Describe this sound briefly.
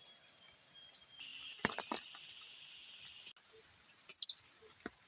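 Blue-crowned hanging parrot giving short, sharp, high-pitched chirps at irregular intervals, sometimes two to four in quick succession.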